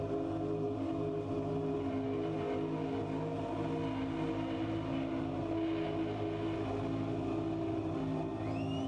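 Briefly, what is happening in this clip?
A live band playing a dark, droning ambient passage of sustained low tones and chords.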